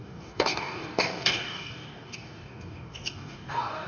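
Tennis ball struck by rackets and bouncing in a rally: three sharp pops within the first second and a half. A short voice-like sound follows near the end.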